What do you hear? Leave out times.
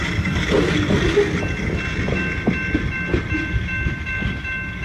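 CSX freight train of boxcars rolling past, wheels clicking rapidly over rail joints.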